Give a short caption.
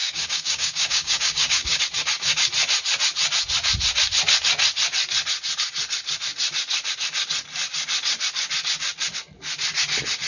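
A metal file rasping along the blade of old forged-steel scissors, with a steady ringing tone. After a brief silence it gives way to louder, fast back-and-forth hand sanding of the rusty steel blade with sandpaper.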